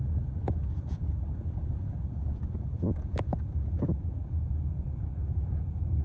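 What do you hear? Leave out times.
Low steady rumble of street traffic and wind on the microphone.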